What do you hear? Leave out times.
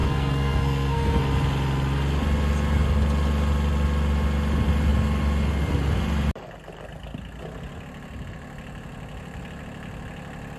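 Kioti LB2202 tractor's three-cylinder diesel engine running steadily while the tractor is driven.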